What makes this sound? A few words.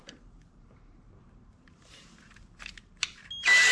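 drill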